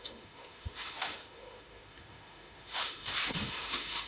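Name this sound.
rustling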